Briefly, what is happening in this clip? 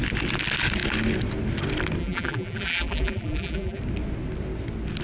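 Thin plastic baglog bags crinkling and crackling as hands handle them and pull a young oyster mushroom cluster from the bag's mouth.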